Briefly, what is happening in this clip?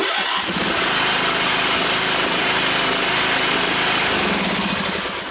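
John Deere L108 riding mower engine started by its key with the seat, brake and reverse-mowing safety switches bypassed.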